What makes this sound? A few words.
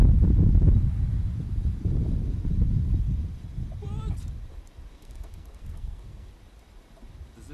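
car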